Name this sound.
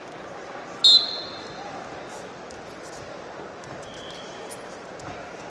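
whistle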